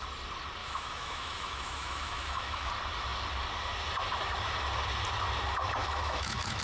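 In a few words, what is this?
freight train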